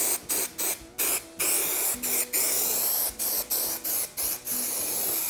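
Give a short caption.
Aerosol can of Hi-Strength 90 spray contact adhesive hissing steadily as it coats a wood end-skin panel. The spray is cut by many brief stops as the nozzle is let go and pressed again.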